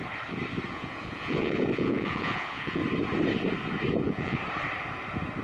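Airbus A220's Pratt & Whitney PW1500G geared turbofans running as the jet rolls out along the runway after touchdown, spoilers raised. There is a steady whine over an uneven rumble that rises and falls.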